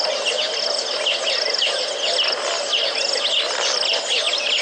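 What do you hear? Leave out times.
Bush ambience of insects and birds.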